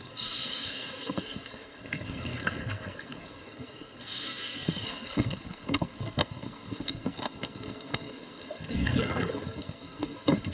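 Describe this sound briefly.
Scuba diver breathing through a regulator underwater.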